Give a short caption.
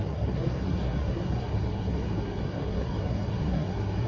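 A metal spoon clinking against a stainless steel cooking pot and frying pan as shrimp are spooned onto rice: a few sharp single clinks spread apart.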